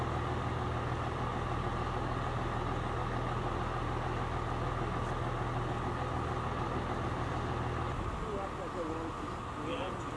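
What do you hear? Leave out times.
A vehicle engine idling steadily close by.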